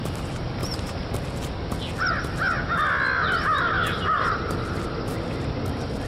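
Crows cawing over faint outdoor background noise, with a cluster of overlapping calls in the middle lasting about two seconds.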